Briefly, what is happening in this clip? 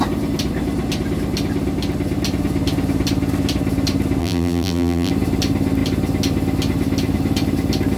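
Electric cow milking machine running.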